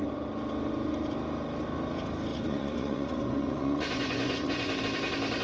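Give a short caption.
Car engines running at speed with road noise.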